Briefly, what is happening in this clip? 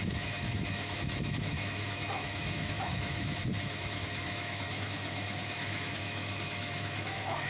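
Steady machine drone with a constant whine, like a motor running.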